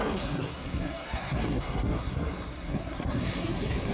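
Wind buffeting the microphone of a camera on a moving vehicle, over engine and road rumble from a car convoy on the highway, with a few drawn-out calls rising and falling in pitch about a second in.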